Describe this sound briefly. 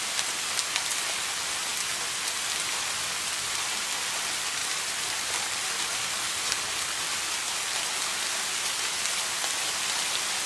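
Steady rain: an even, bright hiss with faint, scattered drop ticks.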